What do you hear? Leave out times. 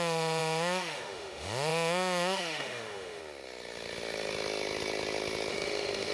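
Stihl MS 382 two-stroke chainsaw ripping a log into boards, running at full throttle in the cut.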